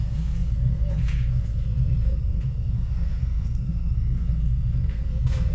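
Steady low rumble of handling and movement noise on a handheld camera being carried through rooms, with a few faint clicks over it.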